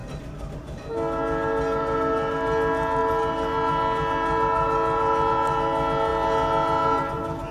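Air horn of a red electric interurban car, one long blast of several tones sounding together as a chord. It starts about half a second in, holds steady for about six seconds and stops near the end, over a steady low rumble.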